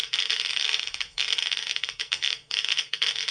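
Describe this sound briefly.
A homemade Geiger counter's small loudspeaker, driven by an NE555, clicking very rapidly.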